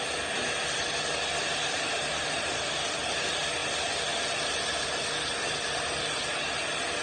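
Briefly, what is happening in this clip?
Hand-held hair dryer running steadily: an even blowing hiss with a motor hum underneath.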